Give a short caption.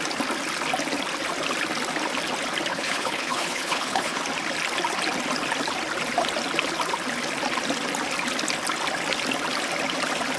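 Aquarium filter running: a steady rush of moving water with a fine crackle throughout.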